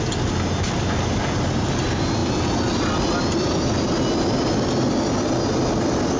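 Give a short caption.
Boeing 737-200 cockpit during the landing rollout: loud steady roar of the runway roll and the Pratt & Whitney JT8D-17A engines.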